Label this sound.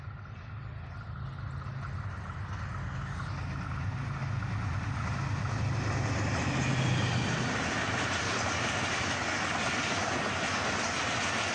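train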